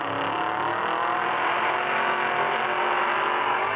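Supercharged drag-racing car engine revved hard through a burnout, the rear tires spinning; the engine note wavers and grows louder near the end.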